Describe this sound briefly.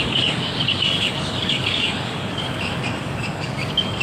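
Birds chirping.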